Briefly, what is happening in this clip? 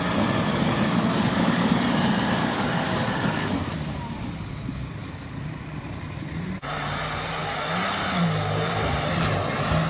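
Off-road 4x4 engines revving up and down repeatedly as a Mitsubishi Pajero on big mud tyres churns through deep mud.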